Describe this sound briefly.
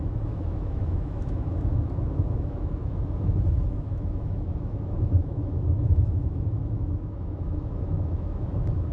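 A car's road and engine noise heard from inside the cabin while driving: a steady low rumble.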